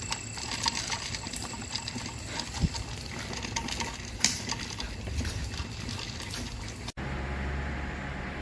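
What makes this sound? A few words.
water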